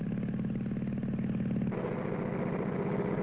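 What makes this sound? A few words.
motorcycle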